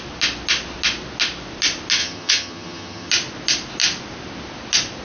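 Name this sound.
paintbrush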